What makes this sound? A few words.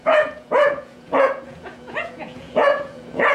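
dog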